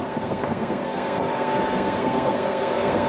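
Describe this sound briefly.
Steady machinery hum of a large passenger ferry, heard on deck, with wind on the microphone.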